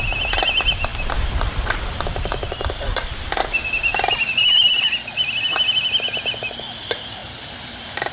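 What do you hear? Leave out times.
Albatrosses calling: a series of short, high warbling calls and a few arched whistled notes, broken several times by quick dry rattles.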